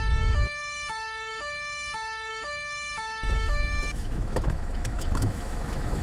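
French-style two-tone police siren alternating between two notes about every half second. It stops about three and a half seconds in, leaving the rumble of a car on the road with a few sharp clicks.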